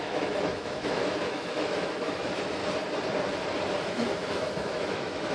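Car driving on a rain-soaked road, heard from inside the cabin: a steady hiss and rumble of tyres on wet pavement with road noise.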